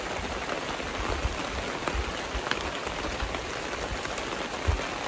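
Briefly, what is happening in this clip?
Steady rain falling on a canopy tent overhead and the wet ground around it, with occasional low rumbles.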